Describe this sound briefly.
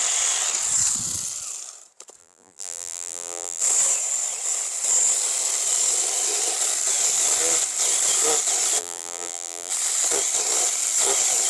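Small battery-powered chainsaw cutting through a thick Japanese apricot branch, with a steady high motor whine.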